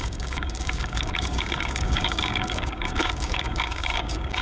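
Wind buffeting the microphone of a camera on a moving road bike: a steady rush and low rumble, with tyre and road noise and scattered short clicks and knocks.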